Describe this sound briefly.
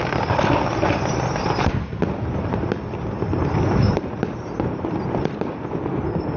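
Fireworks display.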